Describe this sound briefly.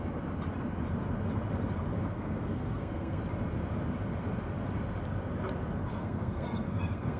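Diesel-hauled freight train rolling slowly through a rail yard: a steady rumble of locomotives and cars on the rails.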